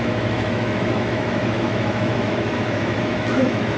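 Steady mechanical hum with an even rushing noise, constant throughout, with no distinct knocks or events.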